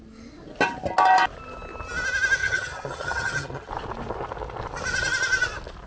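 A goat bleating repeatedly: a couple of short calls about half a second in, then two long, wavering bleats.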